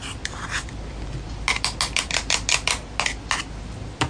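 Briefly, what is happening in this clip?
Pressed makeup powder scraped out of a clear plastic compact with a plastic spatula.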